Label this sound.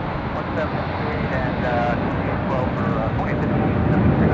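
jet airliner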